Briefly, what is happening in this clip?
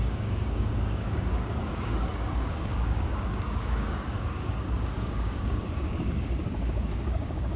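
A helicopter running on the ground with its turbine whining and its rotor turning, loud and steady.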